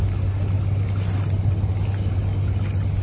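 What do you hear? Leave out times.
Steady high-pitched drone of insects, over a constant low hum.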